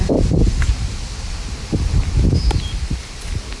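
Wind on the microphone, a steady low rumble, with a few brief fragments of voice and faint clicks.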